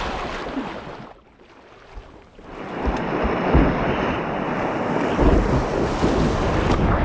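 River water rushing, with wind buffeting the GoPro microphone; it drops low about a second in, then comes back steady. Near the end, a short pitched call that rises and then falls.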